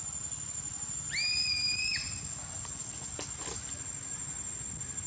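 A macaque gives one high, drawn-out cry of just under a second, rising quickly, holding level, then dropping off, over a steady low rumble.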